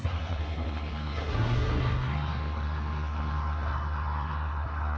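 Car engine and road noise while driving: a steady low drone with a fast pulse and a steady hiss above it, starting abruptly about a quarter second in.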